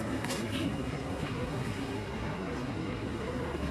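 Steady low rumble of vehicle noise, even and unbroken.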